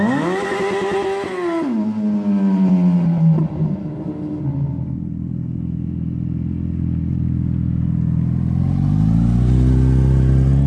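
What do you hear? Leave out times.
Go-kart's 1000cc motorcycle engine running and revving as it drives.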